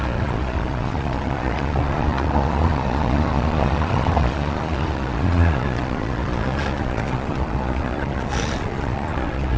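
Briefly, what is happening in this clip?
Steady outdoor background noise.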